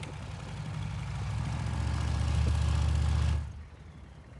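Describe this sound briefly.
1993 K1500 pickup's 6.5-litre turbo-diesel V8 working as the truck pushes snow with its plow.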